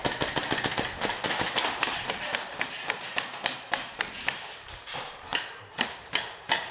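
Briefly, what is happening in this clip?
Airsoft replica guns firing.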